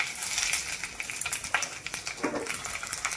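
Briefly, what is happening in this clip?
Panch phutan seeds spluttering in hot oil in a small pan: scattered sharp pops and crackles over a light sizzle.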